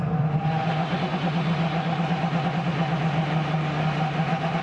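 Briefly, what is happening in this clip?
Honda V8 IndyCar engine running flat out at a steady high pitch, heard from the car's onboard camera, with the note holding nearly constant as the car laps at speed.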